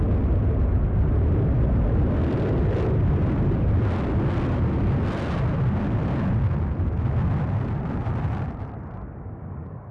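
Saab JAS-39C Gripen fighter's single Volvo RM12 turbofan running in a loud jet roar during a low display pass. About nine seconds in, the roar drops away sharply and loses its hiss as the jet flies off.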